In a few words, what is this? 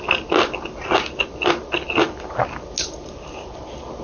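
chewing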